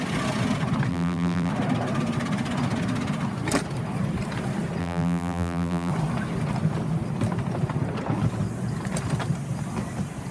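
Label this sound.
miniature train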